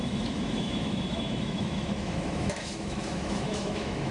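Hot oil sizzling in an iron kadai as fried puris drain on a perforated skimmer, over a steady rush of kitchen noise, with one clank about two-thirds of the way through.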